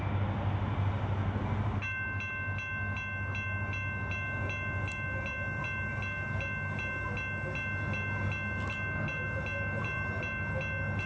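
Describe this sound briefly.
Diesel freight locomotives rumbling as they approach, with a long steady high-pitched tone held over the rumble for most of the first three-quarters.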